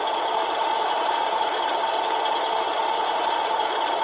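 Beier USM-RC-2 sound module in a 1/14 RC truck playing a diesel truck engine idling through the model's speaker, a steady unbroken sound.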